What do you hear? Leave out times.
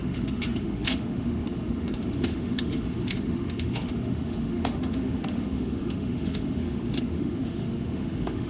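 Two blasts of compressed air hissing.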